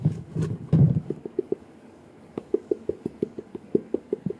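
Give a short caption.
Plastic sieve full of blended pineapple pulp being tapped by hand over a steel bowl to push the juice through.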